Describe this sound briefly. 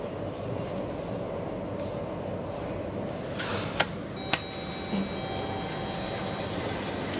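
IGV hydraulic elevator running with the car in motion: a steady mechanical hum.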